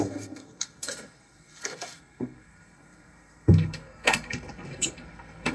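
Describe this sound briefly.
Knocks and clatter of a door being handled.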